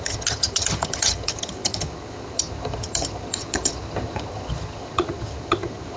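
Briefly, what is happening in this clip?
Typing on a low-profile white-keyed computer keyboard.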